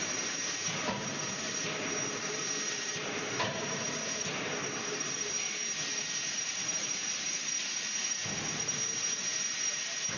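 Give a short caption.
CNC fully-hydraulic die forging hammer striking a red-hot workpiece in closed dies: several sharp blows at uneven intervals over steady loud machine noise with a thin high whine.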